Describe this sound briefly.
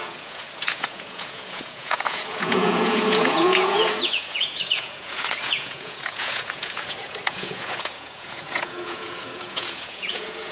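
Steady high-pitched insect shrilling from the forest, with scattered soft clicks and a few faint wavering tones coming and going.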